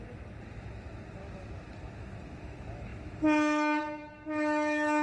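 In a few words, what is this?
train horn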